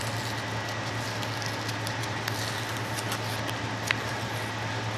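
Green painter's tape being peeled by hand off a hardened resin inlay on wood: faint scattered crackles and ticks, with a sharper click just after the start and another about four seconds in, over a steady low hum.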